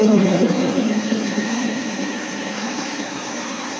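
Large reverberant church interior: a held low note from the sound system dies away in the first second, leaving a steady wash of room noise and congregation murmur that slowly fades.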